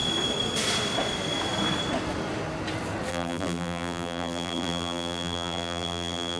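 Train wheels squealing on the rails: a steady high-pitched squeal that stops for a couple of seconds mid-way and then returns, over constant rumbling rail noise. Thin plastic sheet crinkles briefly a couple of times as it is pulled over a food tub.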